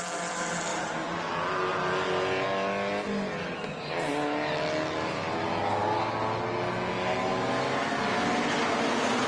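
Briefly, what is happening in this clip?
Several Alfa Romeo and Fiat saloon race cars at racing speed, their engines overlapping as they rev up and fall away in pitch while passing and changing gear.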